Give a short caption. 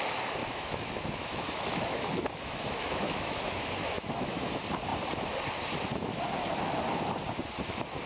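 Strong wind gusting over the microphone, over choppy river water lapping at the shore.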